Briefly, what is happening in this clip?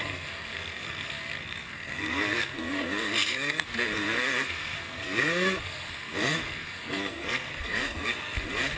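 Yamaha YZ250 two-stroke motocross engine being ridden hard, its pitch rising and falling again and again as the rider works the throttle and gears.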